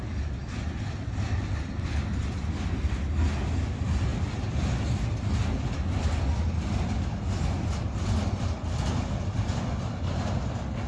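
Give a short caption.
Double-stack intermodal freight train of well cars passing close by: a steady low rumble of steel wheels on rail, with frequent clicks and clatter.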